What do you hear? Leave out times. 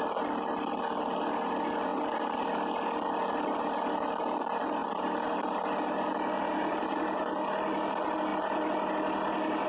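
Small motorized-bicycle engine running steadily at cruising speed, with wind noise.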